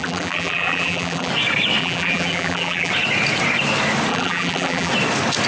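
Seabirds at a European shag nesting colony calling in short, repeated bursts, with a few sharp clicks near the end over a steady low hum.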